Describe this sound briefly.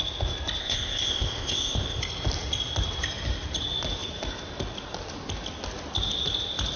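Sneakers squeaking and footsteps landing on a sports-hall floor during quick side-steps against a resistance band: many short knocks and brief high squeaks that keep coming and going.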